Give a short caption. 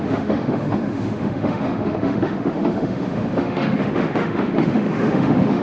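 Freight cars of a passing train rolling by close up, a steady heavy rumble with the wheels clacking and rattling over the rails.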